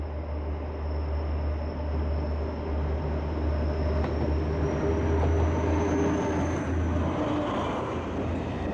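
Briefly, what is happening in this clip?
A diesel-hauled passenger train passes: first the locomotive's engine hum and a high whine rising in pitch as it draws level.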